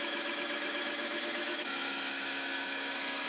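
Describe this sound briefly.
A 50 W fiber laser marking machine engraving, heard as a dense hiss with thin whining tones that step and glide in pitch as the mark is traced.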